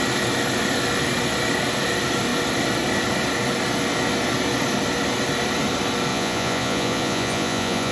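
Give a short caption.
A small benchtop metal lathe's motor running as its cutter shaves a spinning poplar dowel in clearing cuts, with a shop vacuum running steadily beside it to pull off the sawdust.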